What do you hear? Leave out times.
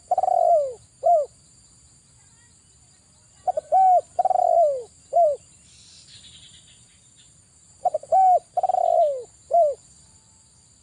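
Spotted dove (tekukur) cooing.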